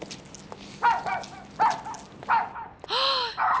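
A dog barking: three short barks about a second apart, then a louder, longer yelp with a rising-and-falling pitch near the end.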